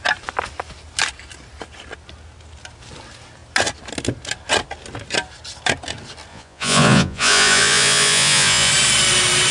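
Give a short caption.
A steel shovel chops and scrapes into dirt and stones in about a dozen sharp strikes.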